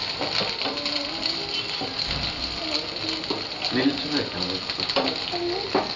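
Chopped onions frying in hot oil in a pan: a continuous sizzle full of small crackling pops, at the stage of frying them until they turn brownish.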